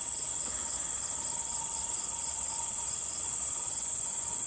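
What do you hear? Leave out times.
Insects chorusing.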